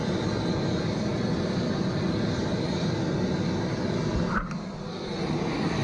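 Hose-fed gas blowtorch burning with a steady, loud rushing hiss as its flame heats a pan. The sound is briefly softer about four and a half seconds in.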